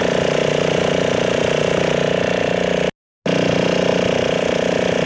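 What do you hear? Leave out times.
Fishing boat's engine running steadily at speed, heard from on board, with a steady rapid mechanical beat.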